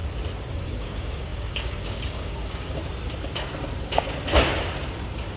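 A steady, high-pitched, slightly pulsing insect chorus like crickets or cicadas, with two brief rustling crackles about four and four and a half seconds in, the second louder.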